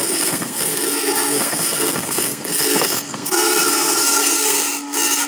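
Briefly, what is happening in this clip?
Wood lathe running while a hand-held turning tool cuts into a spinning vase blank glued up from wooden panels: a continuous rasping scrape broken by short gaps as the tool lifts off.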